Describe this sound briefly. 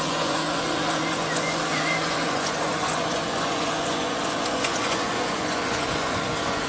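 Motorboat engine running steadily at speed, with water rushing past.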